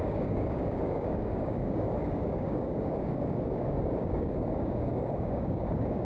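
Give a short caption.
Motorcycle riding at road speed, heard from a helmet-mounted camera: a steady, dense rumble of engine and wind noise, with no sudden events.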